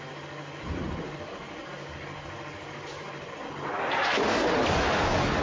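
Artillery shelling: a dull thump about a second in, then a loud rushing blast that swells about four seconds in and lasts nearly two seconds, over a low steady hum.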